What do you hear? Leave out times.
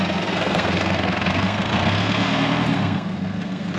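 A vehicle's engine running steadily with a low, even hum as a car pulls up.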